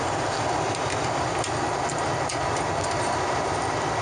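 Steady, even cabin noise inside a Boeing 777-200ER airliner, a low rumble with hiss, with a few faint clicks.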